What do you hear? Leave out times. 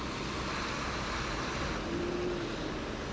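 Heavy diesel farm machinery running steadily at work.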